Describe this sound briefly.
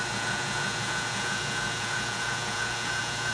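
A few faint clicks.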